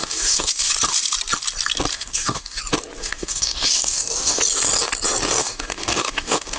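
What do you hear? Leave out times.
Thin, brittle ice being bitten and chewed, a dense and continuous crackling crunch of breaking shards.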